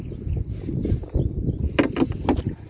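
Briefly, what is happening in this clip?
Irregular low rumbling noise of wind buffeting the microphone and water against the boat.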